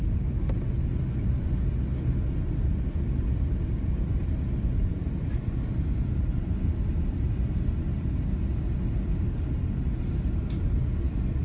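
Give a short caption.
Steady low rumble heard inside the cabin of a Boeing 787-10 taxiing: the engines at idle and the wheels rolling over the taxiway.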